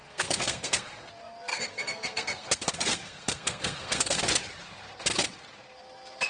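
Shvetsov ASh-62IR nine-cylinder radial aero engine firing unevenly as it starts, still smoking heavily: loud irregular bangs and rapid clusters of pops as cylinders catch and miss. A steady high whine comes and goes alongside.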